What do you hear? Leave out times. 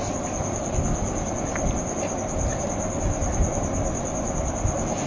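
Steady high-pitched insect trill over a low background rumble.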